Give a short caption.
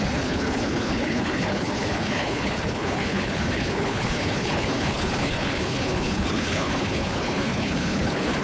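CSX intermodal freight cars, trailers on flatcars and double-stack container well cars, rolling past at close range with a steady rumble and clatter of steel wheels on the rails. A faint high squeal rises and falls now and then.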